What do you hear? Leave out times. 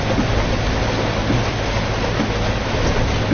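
Heavy rain and tyre hiss on the wet road, heard from inside the cab of a Scania City Wide bus, with the engine's low steady hum underneath.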